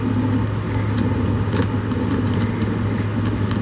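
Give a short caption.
Turntable stylus riding the run-out groove of a vinyl LP after the last track: faint surface hiss and a low hum, with scattered crackles and small clicks.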